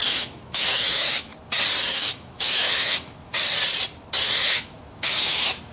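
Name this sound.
spray can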